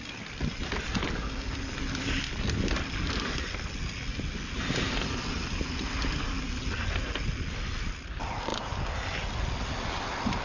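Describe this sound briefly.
Mountain bike rolling down a dirt trail: wind buffeting the microphone over tyre noise, with the bike clattering and knocking over rocks and bumps.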